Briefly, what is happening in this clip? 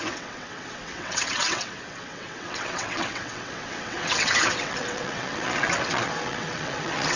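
Electrolux LTM16 Direct Drive top-load washing machine agitating a load in water on its gentle Delicate program during a rinse.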